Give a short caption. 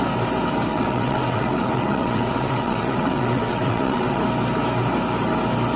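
Machine spindle running steadily with a Wohlhaupter UPA3 facing head, its tool automatically feeding out to face the top of a faceplate's boss.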